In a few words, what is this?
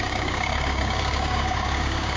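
sizzling food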